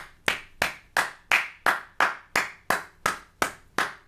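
One person clapping their hands in a steady rhythm, about three claps a second, roughly a dozen claps in all.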